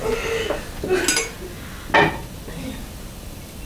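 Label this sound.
cup and saucer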